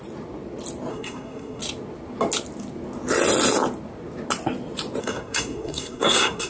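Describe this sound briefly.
Close-miked eating: chewing, with a metal spoon and fork clicking against a ceramic bowl and plates in irregular sharp clicks.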